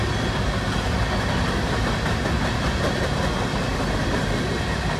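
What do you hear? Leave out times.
Freight cars of a long mixed freight train (boxcars, tank cars, covered hoppers) rolling past: a steady rumble of steel wheels on rail.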